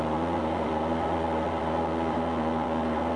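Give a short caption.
Cessna 172's piston engine and propeller droning steadily, heard inside the cabin in flight, with a constant pitch throughout.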